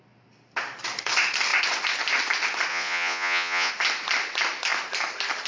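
Audience applauding, breaking out suddenly about half a second in after a quiet pause and going on as a dense patter of many hands clapping.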